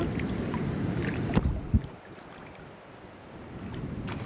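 Shallow water sloshing around a wading child, mixed with wind rumbling on the phone's microphone. Two knocks come about one and a half seconds in, then it goes quieter for a couple of seconds before the water and wind noise pick up again.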